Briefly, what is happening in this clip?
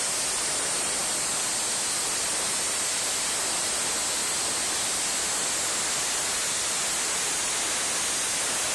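Soda blaster nozzle hissing loudly and steadily as compressed air and baking-soda media strip paint off a large painted figure; the hiss is high-pitched and unbroken.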